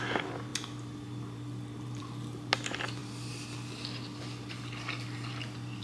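A steady low hum with a few faint small clicks and taps, the sharpest about two and a half seconds in.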